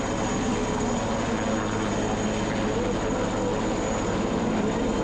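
Military helicopter hovering, its rotors beating steadily, with a thin constant high whine.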